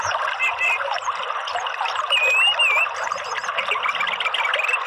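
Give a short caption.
Orange-headed thrush calling in short whistles and chirps, some notes gliding up and down, over a steady rush of running water.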